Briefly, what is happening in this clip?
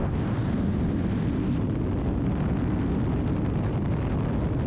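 Freefall airflow rushing over a skydiver's helmet-mounted camera microphone: loud, steady wind noise whose hiss thins for a moment now and then as the body position shifts.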